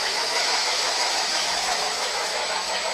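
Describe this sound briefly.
Lionel O-gauge model train running past close by: the rolling rumble and clatter of the hopper cars' wheels on the three-rail track.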